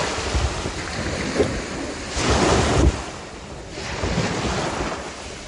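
Small sea waves breaking and washing up a pebble beach, swelling and fading in slow surges, the loudest about two to two and a half seconds in.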